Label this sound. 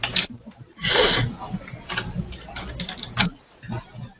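computer keyboard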